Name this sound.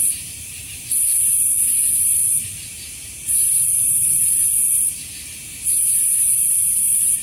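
insect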